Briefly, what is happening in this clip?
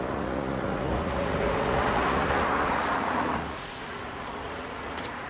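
Audi S4 Avant's 3.0-litre V6 engine accelerating in a series of short runs, its pitch rising in sweeps, with sudden cuts between them.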